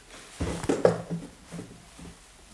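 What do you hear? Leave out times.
Handling noise from a Panasonic Lumix DMC-TZ22 compact camera as a battery is fitted.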